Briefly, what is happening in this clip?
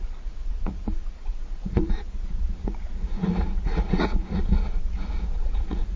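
Kayak paddling: a double-bladed paddle stroking through the water.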